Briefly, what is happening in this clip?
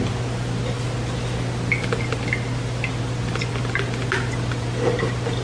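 Metal spoon scraping and tapping in a fine-mesh metal strainer, pressing ginger pulp so its juice drips into a glass jug below.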